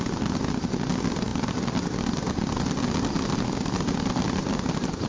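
Fireworks starmine (rapid-fire barrage) going off: a dense, continuous crackle of many small bursts with a heavy low rumble beneath, starting abruptly.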